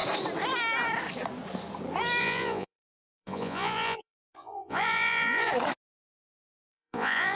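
A domestic cat meowing about five times in a row, short meows that rise and then fall in pitch.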